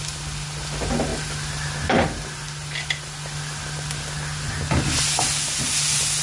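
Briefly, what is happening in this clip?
Minced garlic sizzling as it fries in oil in a nonstick pan, with a few knocks of a wooden spoon against the pan as it is stirred.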